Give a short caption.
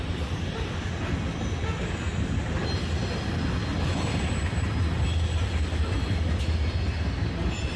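A Norfolk Southern diesel freight train approaching and passing.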